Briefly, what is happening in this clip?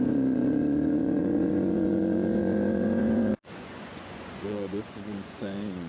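Dirt bike engine running on the move, pulling up through the gears several times, its pitch climbing and dropping with each shift, with steadier cruising in between.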